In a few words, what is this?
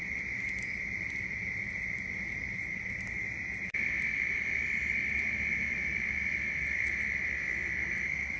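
frog and insect chorus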